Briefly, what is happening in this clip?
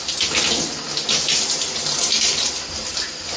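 Shower running, its spray splashing over a person's head and hair as he rinses, with frequent irregular splatters.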